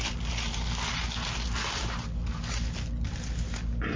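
Clear plastic protective film on a diamond painting canvas crinkling and rustling in irregular swishes as hands lay it back down and smooth it flat over the canvas.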